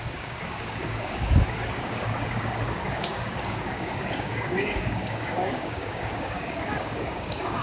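Steady, faint rush of a shallow woodland creek running over rocks, with a single low thump about a second in and a few light ticks.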